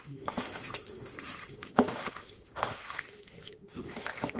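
A hand mixing raw chicken pieces with yogurt and spice powders in a stainless steel bowl, giving faint, irregular squishing sounds, one sharper about two seconds in.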